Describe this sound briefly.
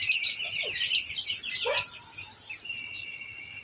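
A brood of francolin (teetar) chicks peeping, faint, many short high chirps overlapping in a steady stream.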